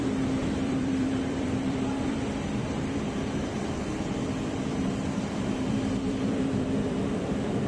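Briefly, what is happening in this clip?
Chocolate-making machinery running steadily under test: a loud, even machine noise with a constant hum.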